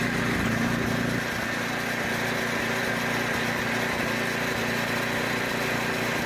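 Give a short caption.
Snowblower's small gas engine running steadily at about 3500 rpm.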